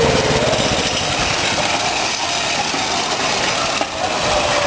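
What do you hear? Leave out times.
Hybrid go-kart's 6.5 hp lawnmower-type single-cylinder gas engine running as the kart drives, its pitch rising and falling with speed.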